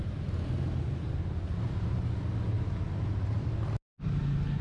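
Steady low outdoor rumble, with wind buffeting the microphone; the sound cuts out for a split second about four seconds in.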